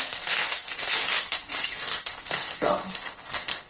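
Thin plastic packaging bag crinkling and crackling in a rapid, irregular run as it is pulled open by hand to get a small USB adapter out.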